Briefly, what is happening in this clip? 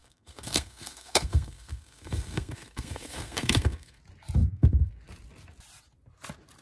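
Foil-lined insulated wrapping crinkling and tearing in irregular bursts as it is ripped open and pulled off a gelato tub.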